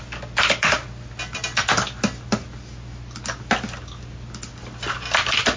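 Fast typing on a keyboard, a text message being written. It comes in bursts of rapid clicks, thins out and pauses in the middle, and picks up again near the end.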